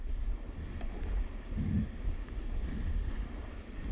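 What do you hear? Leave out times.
Whitewater rapids rushing loudly around a kayak running down through them, with irregular low thumps and buffeting throughout.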